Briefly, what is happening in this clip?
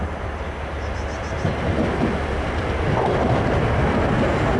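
Class 185 diesel multiple unit approaching over pointwork and passing close by, its engines and wheels growing steadily louder.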